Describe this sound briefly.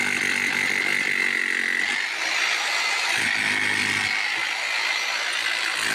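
Bosch 11E electric demolition breaker hammering its chisel into packed earth and rubble: a high motor whine over rapid hammering. It runs in several bursts with short pauses, as the tool is worked and repositioned.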